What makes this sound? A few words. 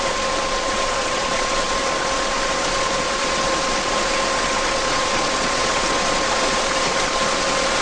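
waterfall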